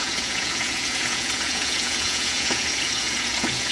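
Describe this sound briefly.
Chicken breast pieces shallow-frying in a pan of hot oil, a steady, even sizzle.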